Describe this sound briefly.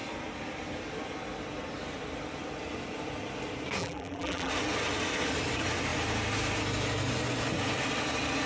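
Rice vermicelli stir-frying in a steel wok over a gas burner.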